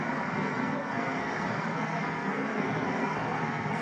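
Thames Turbo diesel multiple unit running past on the far line: a steady noise of engine and wheels, level throughout.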